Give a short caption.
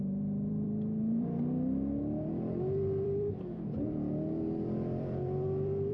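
Rear-mount twin-turbo C6 Corvette V8 at full throttle, heard from inside the cabin.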